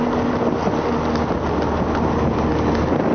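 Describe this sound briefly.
Audi TT's engine heard from inside the cabin under way on a race track, over steady road and wind noise.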